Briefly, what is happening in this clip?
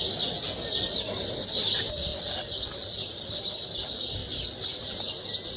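Dense chorus of many small birds chirping steadily throughout.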